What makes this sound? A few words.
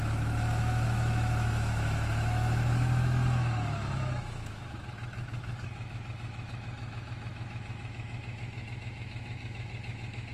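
engine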